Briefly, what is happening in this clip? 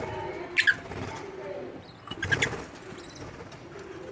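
Lovebird feeding at a seed tray: a scattering of sharp clicks and scratches from its beak working the seed and dish, with a few soft chirps between them.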